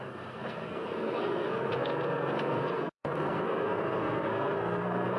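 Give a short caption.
Engine and road noise inside the cabin of a 2022 Toyota Land Cruiser LC300 while driving.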